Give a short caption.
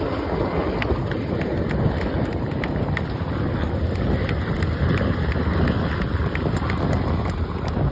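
H-60 Black Hawk-type military helicopter flying low past, its rotor and turbine noise making a steady heavy rumble, with wind buffeting the microphone.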